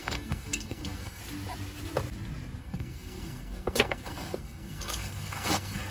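Scattered light clicks, knocks and rattles of a plastic cam belt cover being handled and wiggled loose under a van's engine, with a couple of sharper knocks about three and a half and five and a half seconds in.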